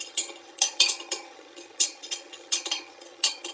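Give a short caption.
A spoke wrench working on the stainless steel spokes and nipples of a dirt bike wheel: irregular sharp metal clicks and clinks as the nipples are turned during truing.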